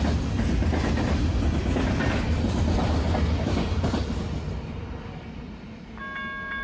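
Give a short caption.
BNSF grain train of covered hopper cars rolling past, steel wheels clicking over the rail joints in a steady rapid clatter over a low rumble.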